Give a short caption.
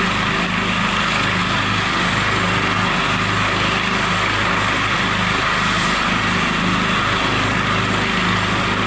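Airbus H145 rescue helicopter running on the ground ahead of take-off.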